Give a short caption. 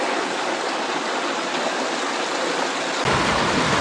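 Steady rush of a mountain stream flowing over rocks, with two brief dropouts where the sound cuts off for an instant.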